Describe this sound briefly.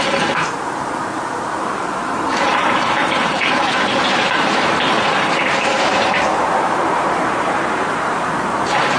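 Hookah bubbling.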